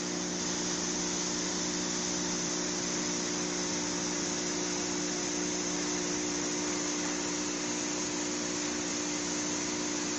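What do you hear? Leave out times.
Industrial machinery of a rotary drum dryer line running steadily. It makes a loud, even hum.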